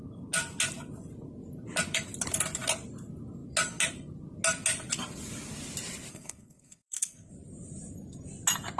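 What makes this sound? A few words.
hand tools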